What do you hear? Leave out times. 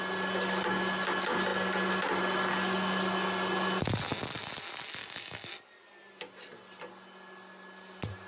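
MIG welder tacking a cracked steel lawn-edger weldment.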